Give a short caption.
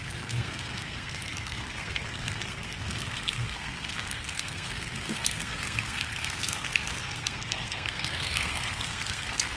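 Steady rain falling, with many individual drops ticking sharply close to the microphone.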